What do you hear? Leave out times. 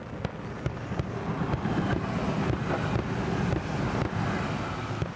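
Daytime aerial fireworks going off in a continuous barrage. A rolling, crackling roar of bursts comes first.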